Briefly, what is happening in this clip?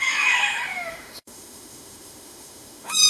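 Domestic cats meowing.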